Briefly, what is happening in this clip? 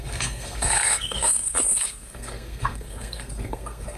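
Chimpanzee biting into and chewing a mini watermelon.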